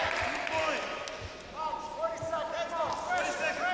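Several people shouting over one another, as coaches and spectators call out during a grappling match, with a few dull thumps and sharp knocks, the loudest near the start.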